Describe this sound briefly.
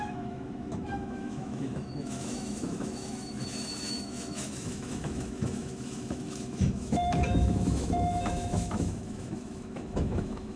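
Running noise inside a JR 211 series electric train car: a steady rumble of wheels on rail.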